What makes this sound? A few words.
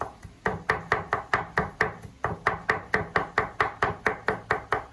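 knife chopping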